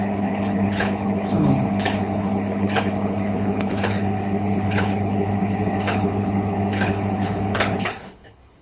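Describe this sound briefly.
The electric winding motor of a church turret clock hums steadily.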